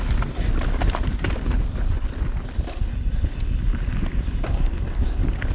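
Mountain bike riding fast down a dirt singletrack, heard from a camera on the rider: wind rumbling on the microphone, with the tyres on dirt and the bike clattering and clicking over bumps.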